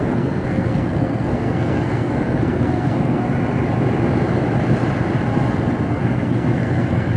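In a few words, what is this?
ship engine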